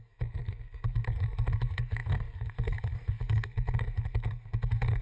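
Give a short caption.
Wind buffeting a helmet-mounted camera's microphone on a fast downhill mountain-bike descent, a loud steady rumble, with rattling and knocks from the bike and its tyres over the dirt trail.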